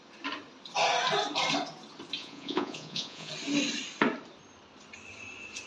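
Shredded cabbage being scraped off a food processor's chopping blade and out of its plastic bowl: irregular rustling scrapes and plastic knocks, with a sharp knock about four seconds in.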